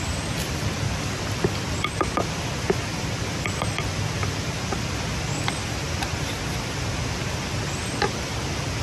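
A wooden spatula knocking against the clay cooking pot: three quick, slightly ringing taps about two seconds in, and three more about three and a half seconds in.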